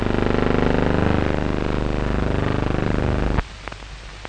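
A steady low buzzing hum with many overtones that stops abruptly with a click about three and a half seconds in, leaving faint hiss and light ticks.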